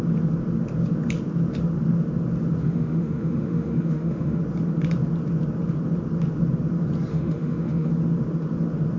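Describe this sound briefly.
Steady low hum of room background noise, with faint scattered clicks and taps of small plastic and metal drone parts being handled.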